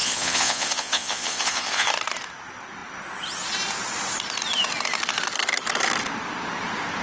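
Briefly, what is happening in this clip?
Electric motor and propeller of a radio-controlled model biplane running up and down in several bursts during a taxi test, each burst with a whine that climbs in pitch as the throttle opens and falls as it closes.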